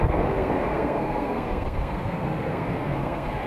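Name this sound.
jet aircraft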